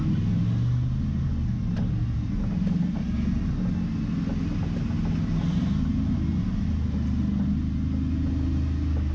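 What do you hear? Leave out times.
LS-swapped Jeep Wrangler TJ's 5.3-litre V8 running at low revs while crawling a rocky trail, its pitch rising and falling with the throttle.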